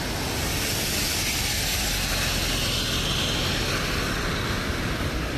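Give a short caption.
A car passing on the rain-wet road.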